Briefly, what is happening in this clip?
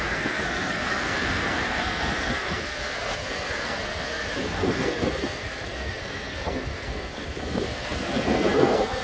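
Surf breaking and washing up a sandy beach, with wind buffeting the microphone in a low rumble.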